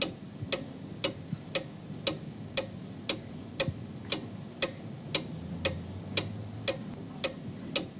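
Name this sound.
clock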